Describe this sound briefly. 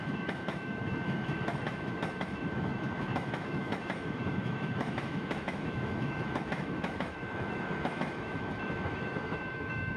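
Railway level crossing bells ringing in a steady, rapidly repeating pulse.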